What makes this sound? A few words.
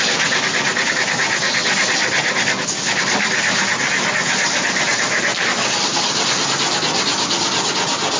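pencil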